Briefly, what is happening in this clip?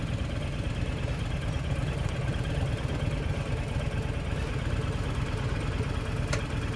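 V-twin cruiser motorcycle engine running at low speed, heard from on the bike as it creeps along.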